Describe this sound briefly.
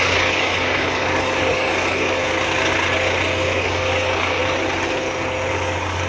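A heavy diesel engine idling steadily.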